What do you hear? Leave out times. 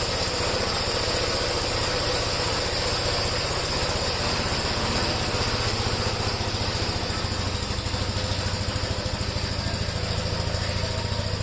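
Gravely walk-behind plow tractor's engine running steadily, warming up after a cold start in freezing weather, with the choke already off.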